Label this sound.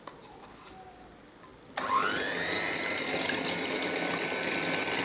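hand mixer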